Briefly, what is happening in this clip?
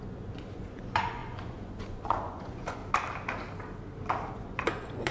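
Irregular knocks, clicks and taps of hard plastic and metal parts being unpacked, handled and set down on a glass tabletop.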